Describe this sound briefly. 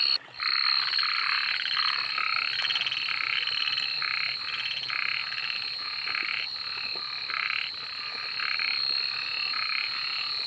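A chorus of many frogs calling together, dense overlapping croaks, with a steady high-pitched tone behind them.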